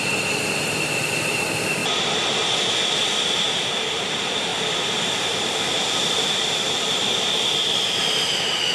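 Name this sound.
jet engine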